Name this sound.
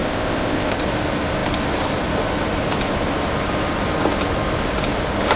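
computer mouse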